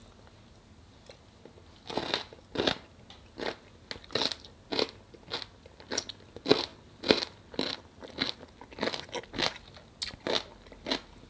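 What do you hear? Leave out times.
Crunchy chewing of seokbakji, chunky radish kimchi made from crisp, firm radish.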